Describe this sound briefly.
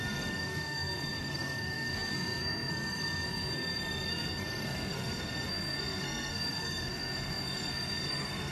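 Rescue helicopter's turbine engines and rotor running steadily.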